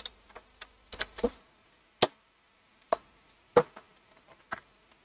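A few faint, scattered clicks from a computer keyboard and mouse, spaced unevenly about a second apart.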